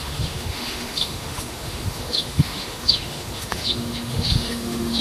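A bird chirping over and over, short high chirps about twice a second, with a few faint knocks as the coconut shell halves are handled. A low steady hum comes in about three and a half seconds in.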